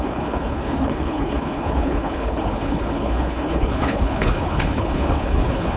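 A chef's knife chopping cabbage on a plastic cutting board, with a few sharp taps of the blade on the board about three and a half seconds in, over a steady low machine hum.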